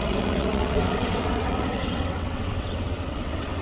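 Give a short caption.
Helicopter flying overhead.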